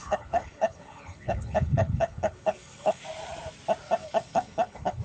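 Aseel hens clucking softly in a steady run of short clucks, about four a second.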